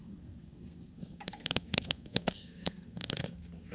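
A string of small clicks and knocks, about a dozen in two seconds, starting about one and a half seconds in: handling noise from the metal chassis of a Leslie 147 amplifier shifted about on its wooden support blocks.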